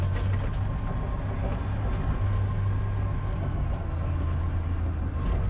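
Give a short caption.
Caterpillar D10T bulldozer's C27 V12 diesel engine running steadily under load, heard from inside the cab. Scattered short knocks and clanks from the tracks and blade working through dirt and rock come over the engine.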